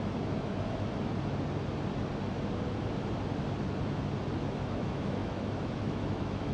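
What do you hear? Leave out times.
Steady rushing ambient noise of a station platform, with a low hum underneath.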